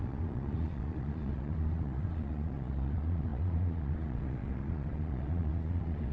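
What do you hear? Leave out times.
Steady low rumble of outdoor background noise.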